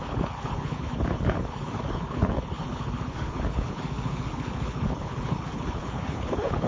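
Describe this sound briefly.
Motorcycle engine running steadily while riding along a road, with road noise.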